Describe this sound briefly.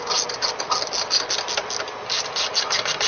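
Hand ratcheting screwdriver clicking as screws are run into a band saw's motor housing.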